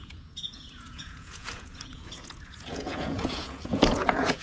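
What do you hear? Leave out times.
Birds chirping over and over in the background, while a large sheepshead's jaw is worked with a knife and pliers on a plastic cutting board.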